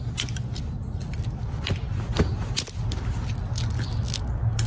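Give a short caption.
Copper-tipped bopper striking the edge of a large stone biface in flint knapping.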